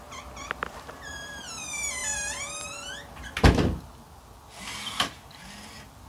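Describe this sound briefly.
Remote-controlled door swinging shut: a long squeal that falls in pitch as it swings.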